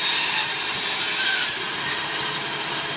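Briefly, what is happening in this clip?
Electric meat band saw running with a steady hum while its blade cuts through bone-in beef.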